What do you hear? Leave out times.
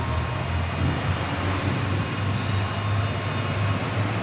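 Steady low rumble of road traffic with a heavy vehicle's engine running close by.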